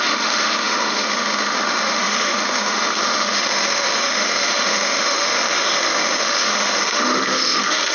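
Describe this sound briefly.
Model landing craft's drive motor running at a steady pitch.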